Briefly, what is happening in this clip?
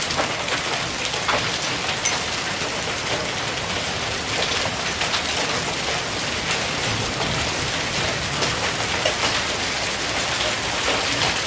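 Hail falling steadily, hailstones pelting a swimming pool's water and a hard patio in a dense patter of small clicks and splashes.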